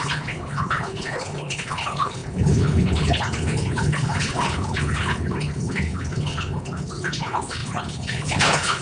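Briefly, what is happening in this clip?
Water sounds.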